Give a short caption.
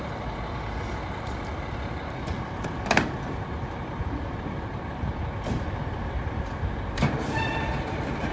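American LaFrance Eagle fire trucks' diesel engines running as the trucks pull out, with sharp air-brake clicks.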